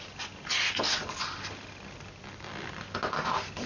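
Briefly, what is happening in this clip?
Pages of a photobook being turned by hand: a few papery swishes and rustles.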